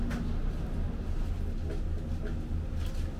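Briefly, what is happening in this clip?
A steady low rumble with a few light, sharp clicks scattered through it.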